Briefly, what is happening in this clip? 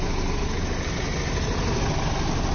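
Massey Ferguson tractor's diesel engine idling steadily.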